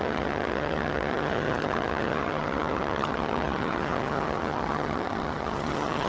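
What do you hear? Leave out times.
Fast, high river water rushing over rocks and riffles: a loud, steady wash with a few faint clicks.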